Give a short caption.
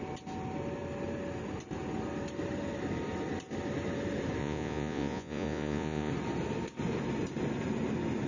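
Level-crossing warning alarm sounding in two alternating tones while a KAI CC 201 diesel-electric locomotive runs light past at walking pace.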